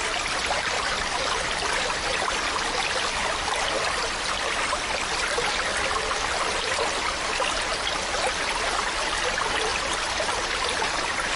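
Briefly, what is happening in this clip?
Bamboo water fountain trickling and splashing steadily, with small irregular drips and splashes in the flow.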